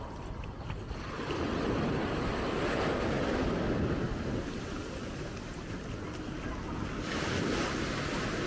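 Small ocean waves breaking and washing up the sand, the surf swelling louder about two to three seconds in and again near the end, with wind rumbling on the microphone.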